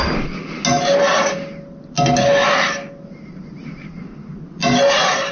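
Metal spoon scraping around the inside of a stainless-steel saucepan of soup, four rasping strokes each lasting about a second, with a faint ring from the pan after some of them.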